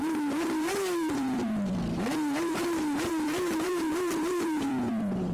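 Kawasaki ZX-10R inline-four sport bike engine revved hard at a standstill: repeated quick throttle blips, the revs falling back between them. About half a second in, and again near the end, the revs drop away slowly for over a second. Very loud.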